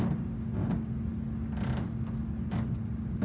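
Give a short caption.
A few short scrapes and rustles from someone moving about and handling things, over a steady low hum of room equipment.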